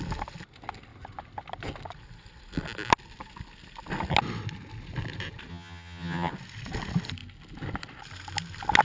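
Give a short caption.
Scuba diver's regulator underwater.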